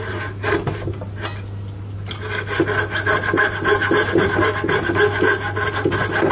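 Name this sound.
saw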